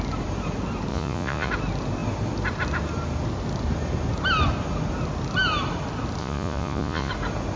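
Two short honk-like calls, each falling in pitch, about a second apart in the middle, over a faint steady background hiss with a few short, faint chirps.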